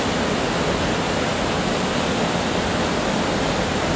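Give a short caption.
Waterfall and a rocky mountain stream rushing steadily.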